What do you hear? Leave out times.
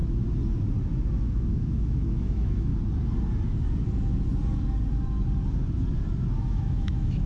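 Wind buffeting the camera's microphone, a steady low rumble.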